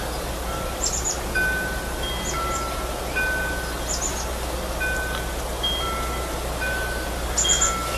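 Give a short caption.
Soft chime notes ring one at a time at irregular intervals, each a clear single pitch at one of several different pitches, over a low steady hum.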